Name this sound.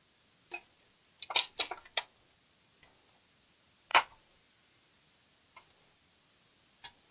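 circuit board handling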